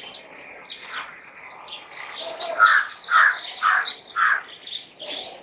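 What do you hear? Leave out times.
Birds calling.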